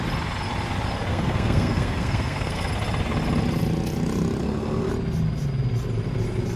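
Road traffic at a level crossing: motor vehicle engines running, a steady low rumble.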